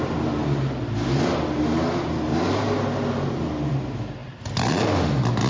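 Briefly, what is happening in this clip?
Race car engine running through a side-exit exhaust, blipped repeatedly so the revs rise and fall several times over a steady idle.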